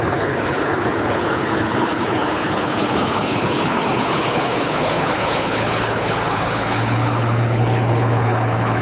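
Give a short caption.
Jet aircraft engines running loud, with faint falling whine tones.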